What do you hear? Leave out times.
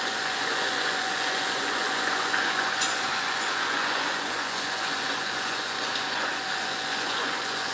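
Puris deep-frying in hot oil: a steady sizzle that eases off slowly, with a few light clicks and a thin steady tone underneath.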